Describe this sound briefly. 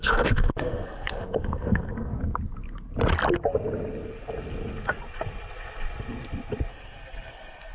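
Underwater sound picked up by a diver's action camera.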